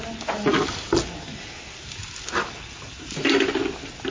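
Hands kneading a large mound of bread dough in a glazed earthenware bowl: a handful of soft, scattered pats and squishes of dough, with a quiet stretch midway.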